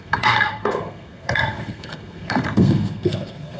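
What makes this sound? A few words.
beads in bowl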